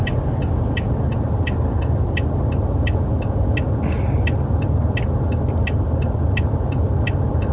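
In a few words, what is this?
turn signal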